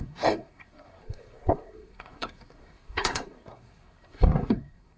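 Wooden weaving sword of a backstrap loom being knocked against the weft to pack it tight: a series of irregular wooden knocks and clatters, the loudest about four and a half seconds in.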